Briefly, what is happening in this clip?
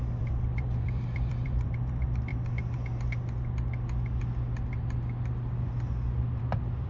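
Steady low hum of an idling vehicle engine.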